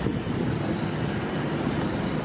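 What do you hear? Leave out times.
Narrow-gauge (2 ft 6 in) passenger train running along the track, heard at an open coach window: a steady, loud noise of the coach and its wheels on the rails.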